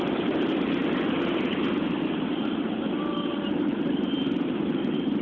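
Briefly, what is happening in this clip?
Steady ride noise from a moving motorcycle: the engine running and wind rushing, holding an even level with no clear changes.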